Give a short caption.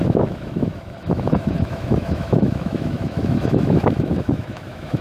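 A 2008 Ford F250's 6.4L turbo diesel V8 running, uneven in level with irregular loud surges for the first two-thirds.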